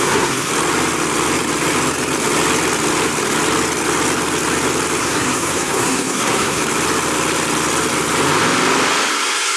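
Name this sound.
race car engine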